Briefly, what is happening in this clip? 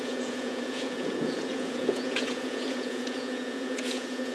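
A steady mechanical hum holding one low pitch, with a few faint clicks and ticks scattered through it.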